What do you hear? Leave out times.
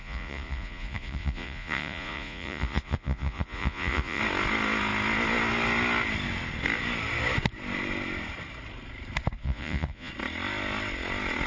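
Motocross bike's engine heard on board while riding a dirt track.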